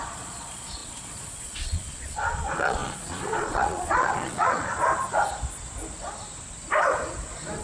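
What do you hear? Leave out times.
Ten-week-old Pyredoodle puppies yipping and barking in several short flurries as they play.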